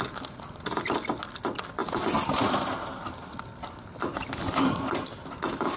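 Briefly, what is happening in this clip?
Lutino budgerigar making a run of light, irregular clicks and taps, its beak pecking and its feet stepping on the plastic dish and perch of its cage.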